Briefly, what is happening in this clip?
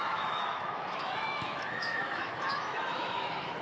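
Volleyball hall din: many overlapping voices.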